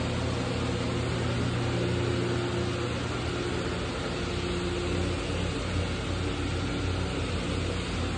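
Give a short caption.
Steady low mechanical hum under a constant noisy hiss, with no distinct events.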